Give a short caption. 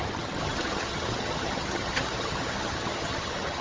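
Steady rush of running river water, with a few sharp clicks scattered through it.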